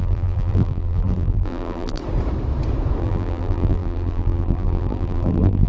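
Wind buffeting the microphone while a mountain bike rolls downhill along a trail, a steady low rumble. A few brief clicks come about two to three seconds in.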